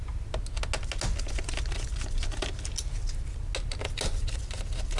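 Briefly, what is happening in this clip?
Small screws being undone with a hand screwdriver from the plastic frame around an LCD panel: scattered sharp clicks and small metal taps.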